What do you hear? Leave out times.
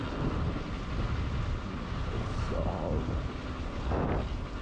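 Wind rushing over the microphone of a moving motorcycle, with the bike's engine running underneath.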